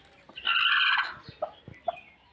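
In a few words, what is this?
hen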